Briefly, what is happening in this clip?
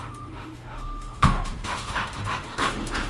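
Pit bull whimpering and yipping in excitement while chasing a laser dot, over a rapid clicking and scrabbling that runs throughout. A few sharp thumps stand out.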